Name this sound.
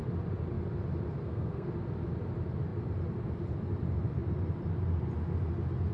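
vehicle interior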